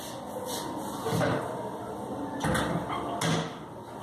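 Three short knocks and clunks about a second apart, the sound of kitchen things being handled and set down, like a cupboard door or bottle.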